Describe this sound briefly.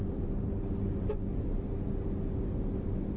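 SANY 6x4 dump truck's diesel engine and tyres running steadily at road speed, heard from inside the cab as a constant low drone.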